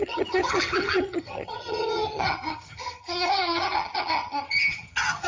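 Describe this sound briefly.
Babies laughing in repeated giggles and belly laughs.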